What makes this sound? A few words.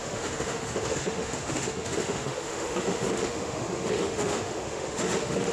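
steam locomotive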